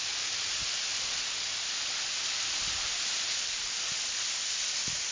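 Steady rushing hiss of a small waterfall spilling down a rock face into a rocky creek. A few soft low thumps come through it.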